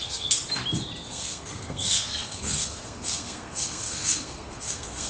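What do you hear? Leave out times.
Several pairs of children's sneakers shuffling on a smooth classroom floor in an uneven walking rhythm, with a few short high squeaks of rubber soles.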